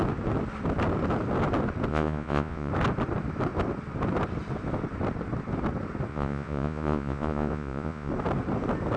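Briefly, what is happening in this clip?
Loud, steady wind buffeting on the microphone of a phone held at the window of a moving road vehicle, fluttering unevenly, with the vehicle's running noise underneath.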